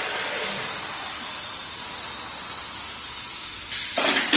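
Industrial vacuum fryer machinery running with a steady mechanical noise that eases slightly and then holds. Near the end comes a sudden loud burst of rushing noise lasting about a second.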